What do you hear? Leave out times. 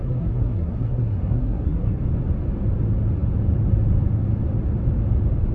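Snowplow truck driving past on a snow-covered road: a steady low rumble of its engine and tyres mixed with wind.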